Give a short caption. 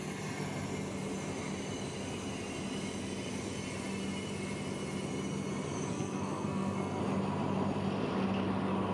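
Idling diesel engine of a CRRC CDA5B1 (QSY) diesel-electric locomotive, an MTU 16V4000 V16, a steady low hum over a broad rumble.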